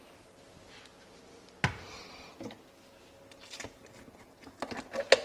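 Clicks and knocks as the lid comes off a Magimix Cook Expert and the whisk attachment goes into its stainless steel bowl. One sharp click comes about two seconds in, then a few fainter clicks near the end.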